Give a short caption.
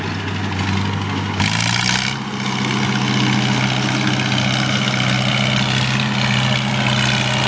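Farmall H tractor's four-cylinder gasoline engine running steadily while mowing.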